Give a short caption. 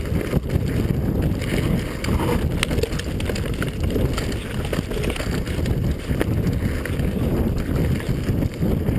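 Wind buffeting the camera microphone as an enduro mountain bike descends a dirt forest trail at speed, with the tyres on dirt and repeated knocks and rattles from the bike over bumps.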